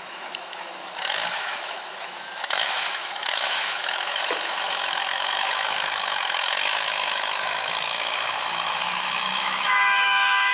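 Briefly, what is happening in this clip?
Antique farm tractor engines running hard during a tractor pull, a loud steady engine noise.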